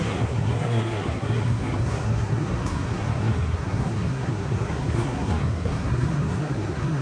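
Cabin noise of a Siemens S70 streetcar moving along the track: a steady low rumble.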